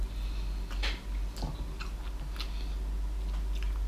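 A man chewing a mouthful of food, with a few short, soft clicks about a second apart.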